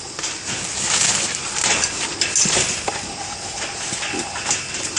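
Wild boars moving about on leaf litter and twigs in their pen: scattered rustling with irregular snaps and clicks, two sharper ones a little after the middle.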